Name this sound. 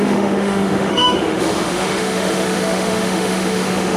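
bus engine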